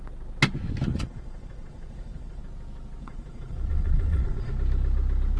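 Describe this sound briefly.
Car engine idling, heard from inside the cabin.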